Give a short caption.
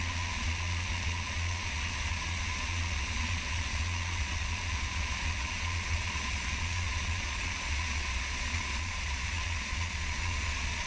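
Wind rumbling over a wing-mounted camera, with the steady drone of the Sonex light aircraft's propeller engine, on a landing approach.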